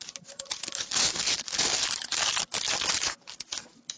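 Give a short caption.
A foil trading-card pack being torn open by hand. A few light clicks and taps of cards being handled come first.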